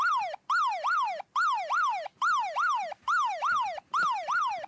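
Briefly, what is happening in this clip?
Police siren sound played through a mobile phone's speaker: a fast yelp.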